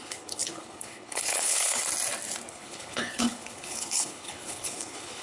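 Flaky puff pastry of a spinach and ricotta triangle crackling and crunching as it is bitten, loudest for about a second. About three seconds in come a couple of short clinks of the pastry and hand against a ceramic plate, then a smaller crackle.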